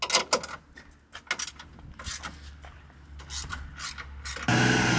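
Ratchet wrench clicking in quick, irregular runs as bolts are undone at a car's front bumper. About four and a half seconds in, this gives way abruptly to a louder, steady vehicle hum.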